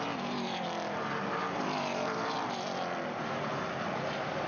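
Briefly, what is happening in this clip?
A field of Pro Stock super late model race cars racing together, their V8 engines rising and falling in pitch as the cars pass and swing through the turns, several engines heard at once.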